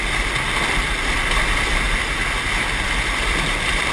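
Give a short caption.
White-water rapids rushing and churning around boulders in a rocky riverbed, a steady rush of water heard close up.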